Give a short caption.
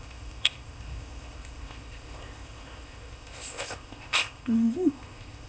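Close-up eating sounds of someone chewing and sucking soft ripe fruit.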